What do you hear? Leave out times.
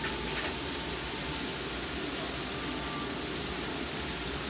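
Hobart conveyor dishwasher running, its wash jets spraying water inside the wash chamber with a steady rushing hiss over a low pump hum.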